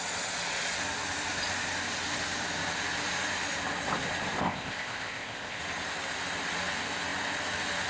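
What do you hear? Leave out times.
Large Hitachi hydraulic excavator running steadily while digging a trench, its engine and hydraulics working under load.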